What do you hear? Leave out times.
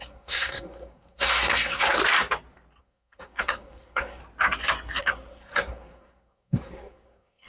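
Irregular rustling, clicks and knocks from a newspaper being laid on the scanner glass of a Canon imageCLASS MF3010 laser multifunction printer and the printer being handled as a copy is started.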